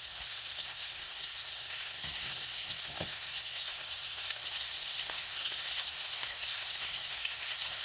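Flour-dredged cube steaks frying in shallow hot vegetable oil in a cast iron pan: a steady, crackling sizzle as the meat browns.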